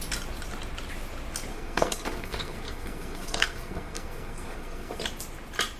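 Scattered small knocks and clinks of clay mosaic pieces and hand tools being moved about on a worktable, over a low steady hum.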